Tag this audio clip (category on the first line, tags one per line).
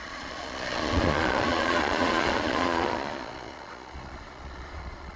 Soundscapes > Urban
field-recording
railway
Tram